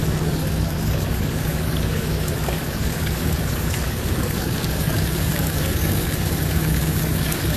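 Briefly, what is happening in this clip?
Water running steadily from a hose, over a continuous low engine hum.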